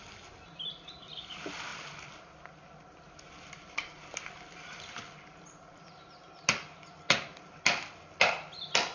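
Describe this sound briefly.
Axe chopping the dead branches off a fallen conifer trunk.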